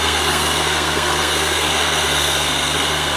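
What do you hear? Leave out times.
Heavy diesel earthmoving machine running steadily under load.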